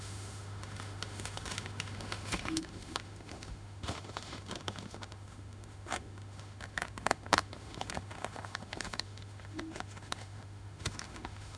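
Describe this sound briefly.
Foil Pokémon booster-pack wrapper crinkling and crackling in irregular bursts as the opened pack is handled and the cards are slid out, over a steady low hum.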